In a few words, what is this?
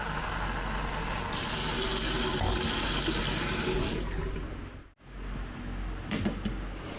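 water tap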